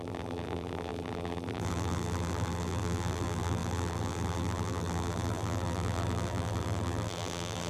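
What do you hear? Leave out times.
Steady drone of the HC-130J's four turboprop engines and propellers heard inside the cockpit, with a strong low hum from the propellers. The tone and loudness shift abruptly a few times.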